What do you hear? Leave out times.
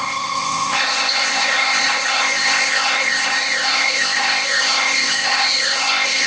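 CNC router spindle at 18,000 rpm driving an end mill through aluminum plate, climb milling a circular hole at 635 mm/min and 0.762 mm depth of cut, over the hiss of an air blast clearing chips.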